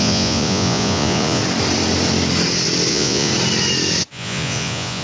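Road traffic with motorcycles and cars passing, a steady dense engine drone. It breaks off abruptly about four seconds in and comes back quieter.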